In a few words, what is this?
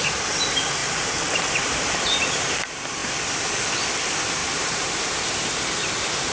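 outdoor ambience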